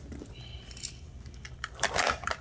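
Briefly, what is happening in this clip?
Handling noise from a leather satchel being lifted and held open.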